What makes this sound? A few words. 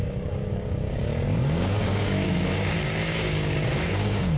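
vehicle engine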